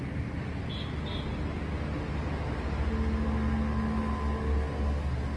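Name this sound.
vehicle engine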